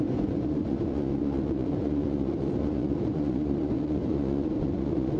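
Steady cabin noise inside a Boeing 737-700 in its climb: the CFM56-7 jet engines and rushing air make an even, loud drone with a prominent low hum.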